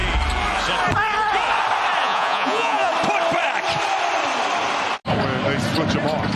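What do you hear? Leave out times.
Basketball game sound from an arena floor: sneakers squeaking on the hardwood court and the ball bouncing over steady crowd noise.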